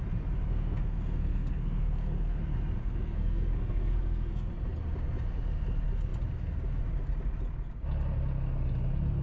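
The Cummins ISX diesel of a 2008 Kenworth W900L running steadily as the loaded truck drives at low speed, heard from inside the cab. About eight seconds in, the sound dips briefly and then settles to a steadier, deeper drone.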